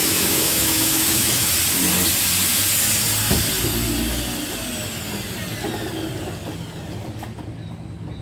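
Handheld electric power tool running at full speed with a loud hiss for about five seconds, then its motor winds down with a falling whine over the next few seconds.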